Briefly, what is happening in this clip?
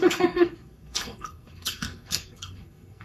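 A person chewing a mouthful of dumpling: faint, close mouth sounds with small clicks and smacks.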